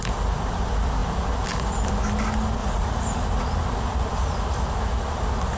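Great spotted woodpecker tapping its bill on a silver birch log as it feeds: a few sharp taps in the first three seconds. Beneath them is a quiet, steady low background rumble with a faint low buzz that comes and goes.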